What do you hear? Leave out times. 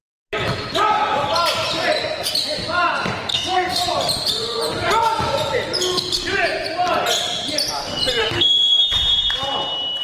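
Indoor basketball game sounds: a basketball bouncing on a hardwood gym floor, sneakers squeaking and players calling out indistinctly.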